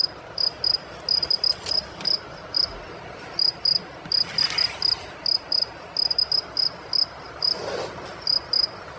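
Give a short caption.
A cricket chirping: short, high chirps on one pitch in irregular runs, with a few faint knocks.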